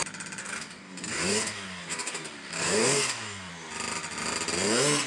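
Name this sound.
scooter engine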